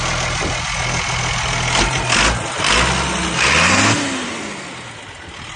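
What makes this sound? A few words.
tractor engine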